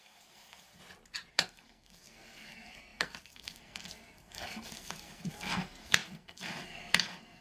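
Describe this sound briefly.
Fork mashing cottage cheese on a ceramic plate: irregular clinks and taps of the metal fork against the plate.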